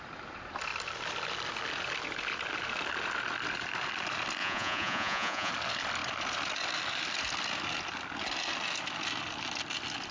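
Battery-powered Trackmaster toy train running on plastic track close by, pulling a string of toy trucks: the steady sound of its motor, gears and wheels grows louder about half a second in and eases off near the end.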